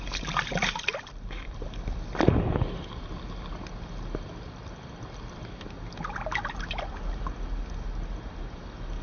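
Shallow river water splashing and sloshing as a hooked northern pike is released by hand, with a dull low thump about two and a half seconds in. After that the water is heard muffled from under the surface, with another short bout of splashing around six to seven seconds in.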